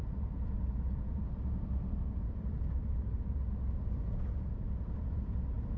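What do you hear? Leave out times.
Scania R440 truck on the move, its inline-six diesel engine running with a steady low drone and a thin, steady whine above it.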